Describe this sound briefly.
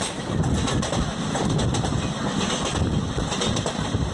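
Express train running at speed, its coach wheels rumbling on the track and clattering over rail joints in irregular clusters of sharp clicks.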